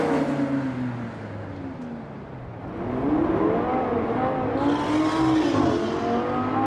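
Lamborghini Gallardo V10 drive-by. The engine note falls away as the car pulls off, then rises again from about three seconds in as it accelerates back, with a short drop in pitch from a gear change before climbing once more.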